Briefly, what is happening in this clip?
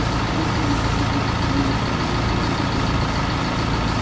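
Steady rumble of vehicle engines idling, with no clear change.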